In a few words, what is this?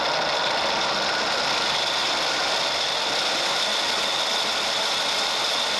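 shredder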